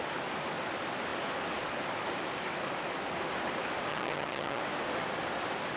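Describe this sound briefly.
Muddy river rushing over boulders through shallow rapids: a steady, unbroken rush of water.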